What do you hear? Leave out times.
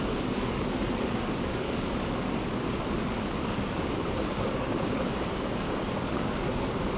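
A mountain torrent cascading over rock: a steady, even rush of white water.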